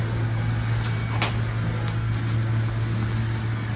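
A steady low hum of a running appliance fills the room, with one faint click about one and a half seconds in.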